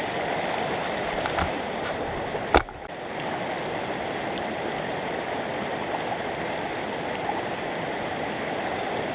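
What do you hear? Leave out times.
Steady rushing of a shallow, rocky stream, its water running around the stones and through a sluice box set in the current.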